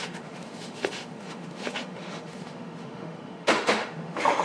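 Hands squeezing and mixing wet sourdough bread dough in a plastic tub, working in salt and water: soft squelches and light knocks of the tub, then a louder brief sound of the hand against the tub near the end.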